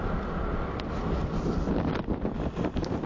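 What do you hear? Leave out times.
Honda scooter's engine running steadily while riding.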